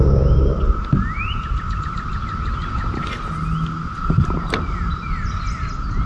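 Outdoor wildlife chorus: a steady high-pitched drone with short rising bird chirps over it, and a few sharp clicks about half a second in and twice around the middle.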